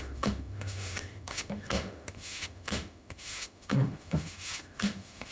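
Pokémon trading cards being flipped through one by one, each card pulled off the stack with a short papery snap, roughly once a second.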